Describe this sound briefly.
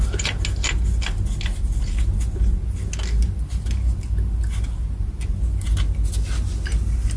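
Scattered metallic clicks and clinks as a brake caliper piston rewind tool's adaptor plate and threaded spindle are handled and fitted against the caliper piston, with a steady low rumble underneath.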